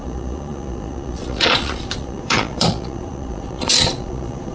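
Ratchet wrench clicking in a few short bursts while tightening the nuts on car battery terminals.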